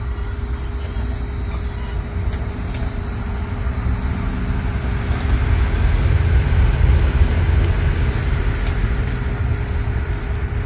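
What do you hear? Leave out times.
Outdoor background noise.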